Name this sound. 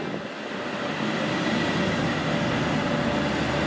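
train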